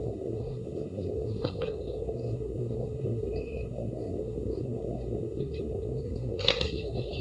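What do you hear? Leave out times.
Steady low rumbling background noise.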